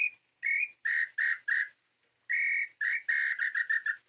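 A hand-made throat-type tinamou call (pio garganta) blown by mouth, imitating the nambu pé-roxo. It whistles two phrases. Each opens with a longer high note and goes into shorter notes that drop slightly in pitch, and the second phrase speeds up into a quick run.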